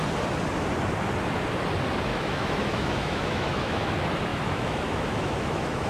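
Steady rushing noise, even and unbroken, with no distinct events.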